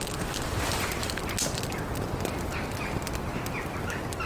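Small wood fire crackling: a few sharp pops of burning wood, the loudest about one and a half seconds in. Birds chirp faintly in the background.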